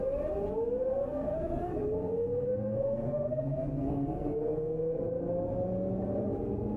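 Tokyu 9000 series electric train accelerating, heard on board. Its early Hitachi GTO-VVVF inverter makes the traction motors whine in a run of rising tones, each climbing and then dropping back a step as the inverter changes pulse mode, over steady running rumble.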